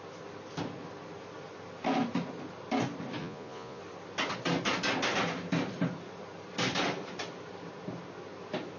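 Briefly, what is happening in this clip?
Kitchen clatter: a string of knocks, clunks and rattles from cupboard doors, trays and pans being handled.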